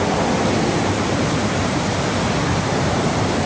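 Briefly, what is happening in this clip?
Steady, loud rush of a river in flood churning through whitewater rapids.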